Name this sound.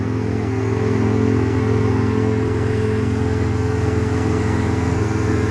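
diesel engine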